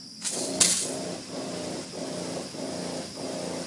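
A 15-gallon sprayer's pump and hand wand starting to spray: a brief burst of hiss as the spray opens, then a rough pump hum that pulses about twice a second.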